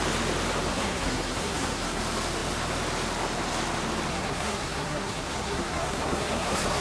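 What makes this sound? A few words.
swamp buggy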